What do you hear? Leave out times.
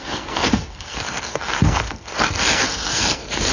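Rustling of a nonwoven fabric dust bag as a pair of leather fisherman sandals is slid out of it, with soft knocks of the sandals being handled.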